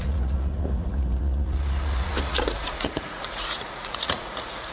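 Jaguar F-Type R's 5-litre supercharged V8 running at low speed, heard from inside the cabin as a deep, steady low rumble that cuts off about two and a half seconds in. After that come a few sharp clicks and knocks as the fuel filler flap is pressed open.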